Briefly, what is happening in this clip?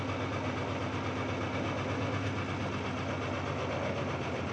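Old backhoe's engine running steadily.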